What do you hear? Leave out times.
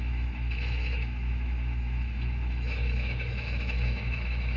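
Whirlpool WTW4900BW impeller washing machine's motor running with a steady low hum.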